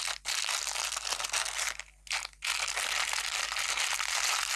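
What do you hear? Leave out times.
Thin clear plastic toy wrapper being crinkled and torn open by hand, first in short bursts.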